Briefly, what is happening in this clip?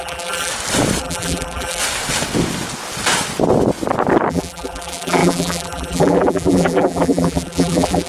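Split firewood and wooden boards being sorted and pulled from a woodshed pile, the pieces knocking and clattering together irregularly, with wind buffeting the microphone.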